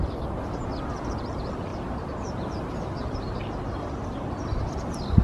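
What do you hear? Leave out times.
Small birds chirping.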